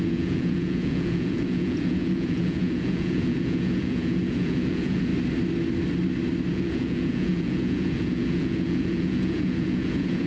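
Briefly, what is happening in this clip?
Boeing 787-8 cabin noise during taxi: the steady hum of the GEnx-1B turbofans at low taxi thrust, with low droning tones throughout.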